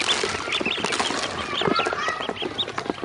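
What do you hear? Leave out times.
Ducklings peeping in many quick, overlapping high chirps, with light clicks and taps of bills and feet on a plastic basin as they peck up scattered feed.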